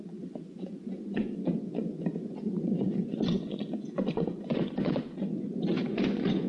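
A galloping horse's hoofbeats and a man's running footsteps on dry dirt, heard as irregular thuds that grow louder and come faster, over a steady low noise.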